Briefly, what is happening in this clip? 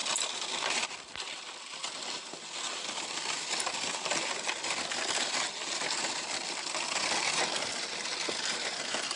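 Footsteps crunching on packed snow, a continuous run of crunches and scuffs from walkers.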